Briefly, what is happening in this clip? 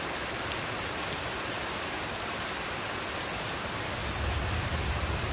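Heavy rain falling steadily in a dense, even hiss.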